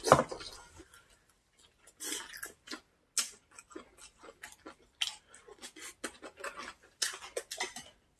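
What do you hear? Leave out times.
Chopsticks and spoons clinking against dishes during a meal, irregular clicks with short pauses, along with chewing.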